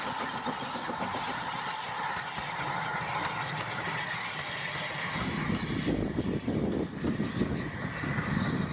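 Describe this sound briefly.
Austerity 0-6-0 saddle tank steam locomotive working a passenger train past.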